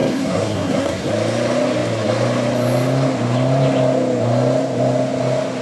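Off-road four-wheel-drive SUV's engine running under load as it crosses a creek bed and climbs the bank, its revs rising and falling unevenly.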